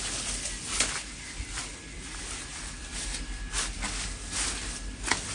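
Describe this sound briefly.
Footsteps of a person walking: about six irregular light taps, over faint background noise.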